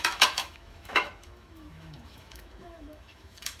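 A spoon clinking against a rice bowl and plates as rice is served: a quick run of clinks at the start, another about a second in, and a fainter one near the end.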